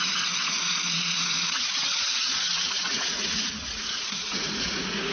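Garden hose spraying a jet of water onto a muddy log's bark and the wet ground, a steady hiss, washing the mud off the log.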